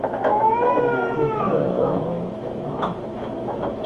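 A house cat meowing once, a call of about a second that rises and falls in pitch. A few sharp clicks come near the start and again about three seconds in.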